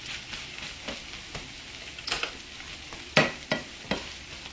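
Salmon and egg omelette sizzling in a coated frying pan while a slotted spatula scrapes and knocks against the pan as the wedges are turned. The sharpest knock comes a little past three seconds in.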